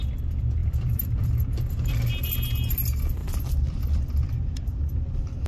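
Steady low road rumble of a moving car heard from inside the cabin, with light jingling clicks like loose keys over it.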